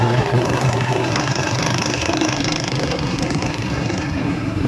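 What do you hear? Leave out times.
A road vehicle's engine running steadily, fading as it moves off.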